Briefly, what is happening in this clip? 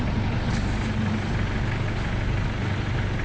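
Heavy vehicle engine running steadily.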